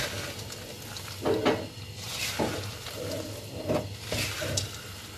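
Wooden spatula stirring sugar-coated peanuts in a metal pan: the nuts rattle and scrape against the pan in irregular strokes. The sugar has dried and crystallised onto the peanuts, the coating stage of the cooking.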